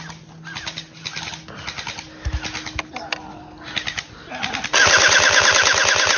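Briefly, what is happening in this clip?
Electric gel blaster firing: five short bursts of rapid shots, a pause, four more short bursts, a few scattered single clicks.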